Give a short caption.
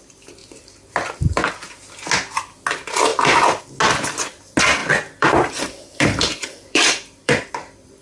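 Plastic spoon stirring catfish pieces through a thick, wet seasoning paste in a plastic bowl: irregular short strokes of mixing and scraping with brief pauses.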